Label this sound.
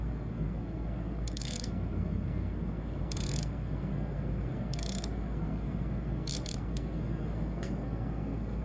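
fishing reel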